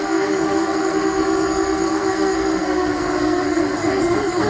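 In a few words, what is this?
quadcopter motors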